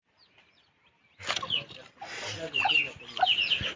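Chickens clucking and calling, with small birds chirping: faint chirps at first, then louder calls from about one and a half seconds in, cutting off abruptly at the end.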